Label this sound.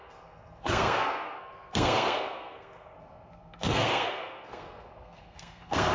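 gunshot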